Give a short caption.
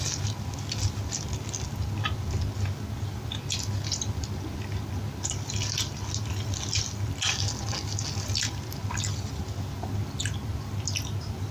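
Close-miked eating: crisp crunches of kerupuk crackers being bitten and chewed with rice.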